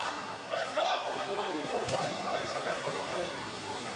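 Indistinct voices of people talking and calling out, with two sharp knocks, one near the start and one about two seconds in.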